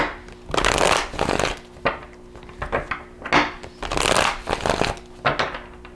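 A tarot deck being shuffled by hand: several bursts of cards sliding and slapping together, with two sharper snaps, one just after the start and one about halfway through.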